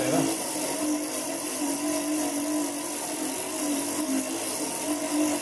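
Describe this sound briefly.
775 DC motor of a lathe toolpost drill running steadily under load while its twist drill cuts a cross hole in mild steel tubing. It is a steady motor whine with a faint overtone over a hiss of cutting.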